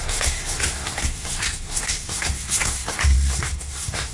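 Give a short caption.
A stack of paper stickers being counted out one at a time onto a wooden tabletop.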